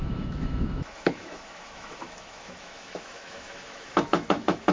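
A low rumble of wind on the microphone that cuts off suddenly about half a second in. Then a pan sizzling faintly on a galley stove, with a couple of single clicks and, near the end, a quick run of about eight clattering strokes of cooking at the pan.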